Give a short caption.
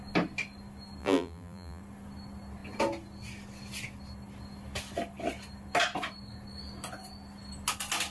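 Scattered light clicks and knocks of kitchen things being handled at a gas stove.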